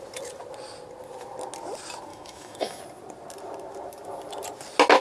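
Pliers bending the slit segments of a thin sheet-metal disc into impeller blades: faint scratches and creaks of the metal, then two sharp clicks in quick succession near the end.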